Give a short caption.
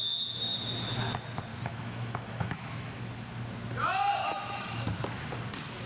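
Indoor volleyball rally in a reverberant gym.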